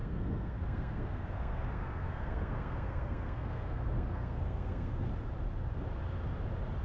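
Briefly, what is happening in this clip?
Steady road and wind rumble from a moving vehicle driving in traffic, with other cars and motorbikes passing.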